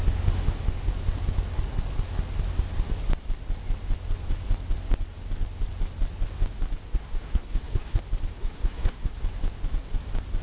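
Fan brush tapping against a stretched canvas, a quick run of dull thumps about three to four a second as palm fronds are dabbed on.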